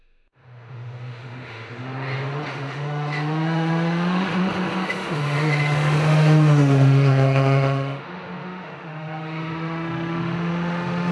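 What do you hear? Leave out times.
VW Golf Mk1 race car's 1.9 TDI four-cylinder turbodiesel driven hard uphill: the engine note climbs and drops again and again as it shifts through the gears.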